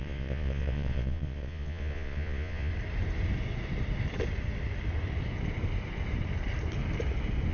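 Heavy wind buffeting on the microphone of a rider going fast on an electric scooter: a loud, steady low rumble.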